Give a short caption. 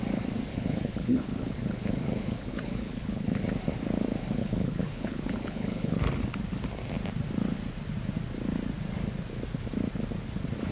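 A domestic cat purring steadily, close to the microphone: a low, continuous pulsing rumble.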